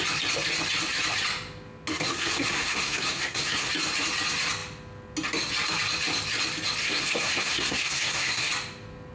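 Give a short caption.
Chopsticks scraping around the bottom of a stainless steel pot as a milk-and-flour ice cream base is stirred over low heat to thicken it. The rasping is continuous, broken by about six brief pauses.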